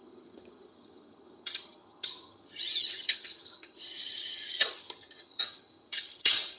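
Glass cutter wheel scoring a glass sheet along a straightedge: a scratchy, squealing score in two strokes, about three and four seconds in. Sharp clicks and knocks of tools on the glass come around them, the loudest near the end.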